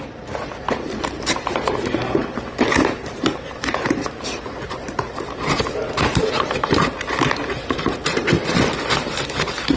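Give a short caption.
Cardboard speaker box being opened and a thin plastic wrapping bag rustling and crinkling as the speaker is pulled out, with scattered scrapes and clicks.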